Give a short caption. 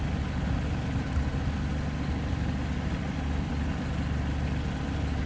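An engine idling steadily, a low even hum that holds the same speed throughout.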